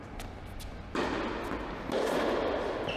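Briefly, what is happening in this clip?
A tennis rally in an echoing indoor tennis hall.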